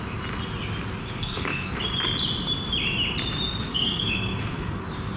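A songbird singing a run of short whistled notes that jump between pitches, over faint outdoor background noise.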